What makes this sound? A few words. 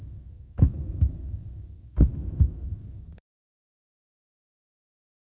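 heartbeat sound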